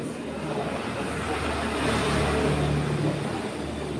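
Low rumble and hiss of a motor vehicle passing, swelling to its loudest about halfway through, then easing.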